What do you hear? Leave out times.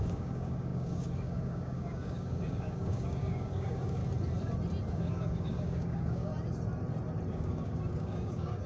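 Steady drone of a moving metro bus heard from inside, with the engine's low hum running evenly.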